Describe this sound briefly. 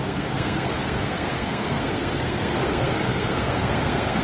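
Mountain stream rushing over boulders and a small cascade.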